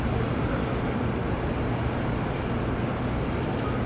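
Steady rushing roar of helium gas venting through the rooftop quench vent stack as a 4.7 T Varian magnet quenches and its liquid helium boils off.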